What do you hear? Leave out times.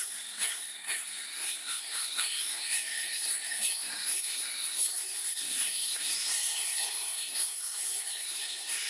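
Kyosho MP9 TKI3 1/8-scale nitro buggy's small glow engine revving, its high pitch rising and falling over and over as the throttle is worked, over a steady high hiss.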